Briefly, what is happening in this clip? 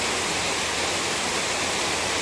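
Steady, even hiss like rushing water or static, unchanging throughout and loud enough that no voice comes through.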